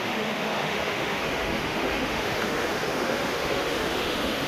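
Shallow river water rushing and splashing down the tiered travertine cascades of a waterfall, a steady, even rush of water.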